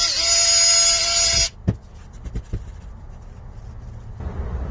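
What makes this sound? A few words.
power drill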